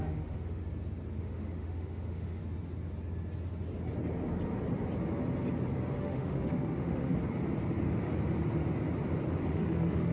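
Car ferry's engines and propellers running steadily as the boat pulls away from the dock, a continuous low rumble with rushing water, slowly building. A pitched sound carried over from just before stops about half a second in.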